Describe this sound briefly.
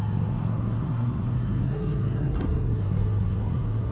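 Harley-Davidson Sportster V-twin motorcycle engine under way.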